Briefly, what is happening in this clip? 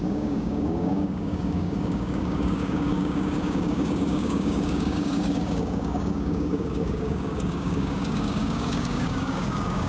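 Piaggio Ape three-wheeler race vehicles climbing a hill road under hard throttle, their small engines running loud and high-revving.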